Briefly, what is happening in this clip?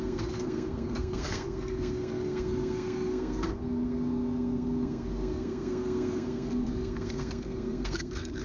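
Kubota U-35-4 mini excavator's diesel engine running steadily under work with a constant whine on top, while scattered knocks and clatter come through again and again.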